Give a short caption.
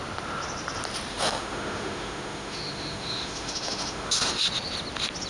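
Small birds chirping in short high calls over a steady outdoor hiss.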